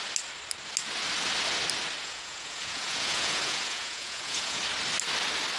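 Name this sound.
surf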